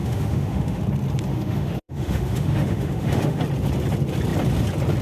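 Steady low rumble inside a car driving on a gravel road: tyre and engine noise, which cuts out completely for a split second about one and a half seconds in.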